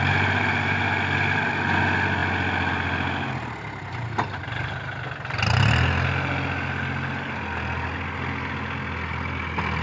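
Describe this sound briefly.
Kubota L4018 tractor's four-cylinder diesel engine working under load while it pushes dirt with its front blade. The engine note rises and falls, surging louder several times as the tractor drives into the pile.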